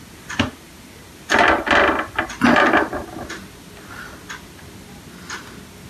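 Carton of béchamel squeezed by hand over a baking pan, with two short noisy spurts of sauce about one and a half and two and a half seconds in. A clock ticks faintly about once a second throughout.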